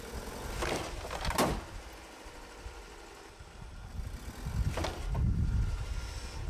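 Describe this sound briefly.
Ford pickup truck's engine running and revving in surges.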